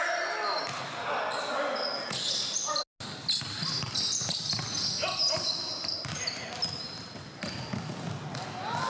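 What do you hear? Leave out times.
Basketball being dribbled and bounced on a hardwood gym floor, with sneakers squeaking and players shouting, echoing in a large hall.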